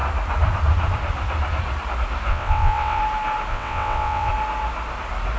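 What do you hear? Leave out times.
LSWR S15 4-6-0 steam locomotive No. 506 running under steam, its exhaust beating rhythmically over a low rumble.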